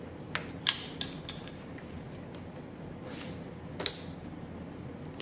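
A few scattered knocks and clicks, the loudest about three and a half seconds in, as the fuel tank and its plastic cover are handled and set back onto a Yamaha WR250R motorcycle's frame.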